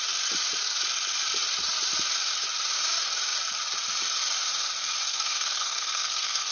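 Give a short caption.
Battery-powered Thomas & Friends toy engines straining against each other on plastic track.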